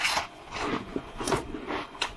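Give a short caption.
Ice being bitten and chewed: repeated crisp crunches and crackles in irregular clusters.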